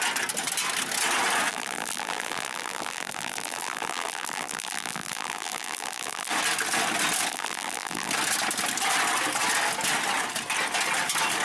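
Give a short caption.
Aluminum beverage cans clattering and being crushed in a running Toronita Model 10P can densifier. It makes a continuous metallic rattle of many small clinks over the machine's steady hum.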